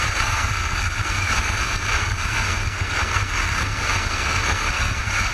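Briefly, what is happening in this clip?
Cruiser motorcycle riding at a steady road speed, its engine running under a wind rush, heard from a helmet-mounted camera. An even, unchanging roar with no revving or gear changes.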